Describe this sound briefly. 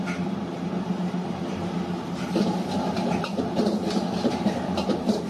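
Metal ladle and spatula scraping and clanking against a wok as fried rice is stirred and tossed.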